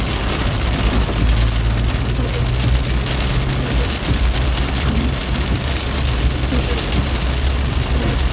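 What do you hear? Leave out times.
Heavy rain pattering on a car's windscreen and roof, heard from inside the cabin. Under it runs a steady low rumble of the car moving in traffic.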